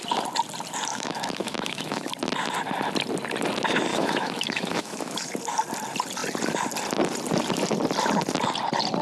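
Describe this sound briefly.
Water heard through a camera held underwater: gurgling with dense, irregular crackling clicks throughout.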